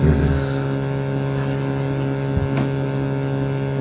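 Steady electrical mains hum, several even tones held level, with a brief low thump about half a second in.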